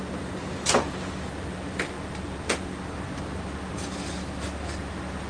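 Bakery kitchen noise: a steady low hum from the oven and ventilation, broken by three sharp knocks, the loudest about a second in, the others around two seconds and just under three seconds in.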